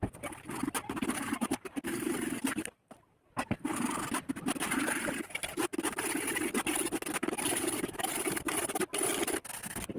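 Spoon pressing and scraping thick mango pulp through a stainless-steel mesh strainer: wet squishing and irregular scraping against the mesh, with a short break about two and a half seconds in.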